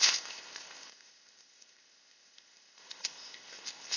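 Plastic candy wrapper crinkling in the hands, dying away about a second in; a stretch of dead silence follows, then faint crinkling starts again near the end.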